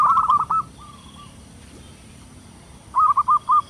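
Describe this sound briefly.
Zebra dove cooing.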